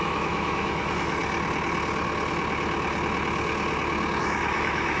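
Valmet tractor's diesel engine running steadily while its front-loader hydraulics swing a homemade sack tipper sideways.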